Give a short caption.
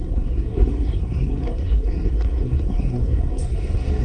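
Cab noise of an EP20 electric locomotive running at high speed: a steady low rumble.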